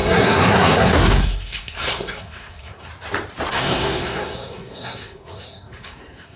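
Rustling that builds up, then one sharp bang about a second in, followed by lighter clicks and rustling as a puppy treat is fetched from where it is kept.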